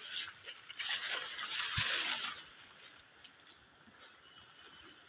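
A steady, high-pitched chorus of forest insects such as cicadas or crickets. Over the first half there is louder rustling and brushing of leafy undergrowth, with one dull knock about two seconds in.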